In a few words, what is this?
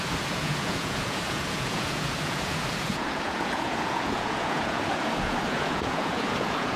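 stream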